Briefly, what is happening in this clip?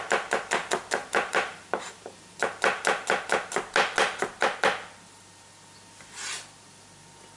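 Chinese cleaver slicing garlic cloves on a plastic chopping board.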